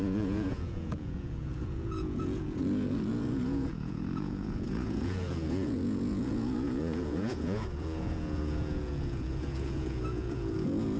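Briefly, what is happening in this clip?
Dirt bike engine under way, its pitch rising and falling over and over as the throttle is opened and closed.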